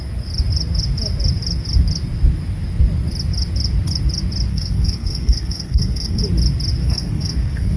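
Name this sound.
cricket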